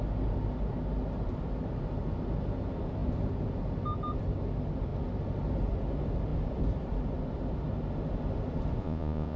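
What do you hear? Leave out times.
Steady road and engine noise of a 1-ton truck cruising at highway speed, heard from inside the cab, strongest in the bass.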